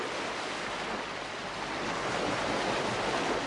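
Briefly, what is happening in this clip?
Calm sea wash.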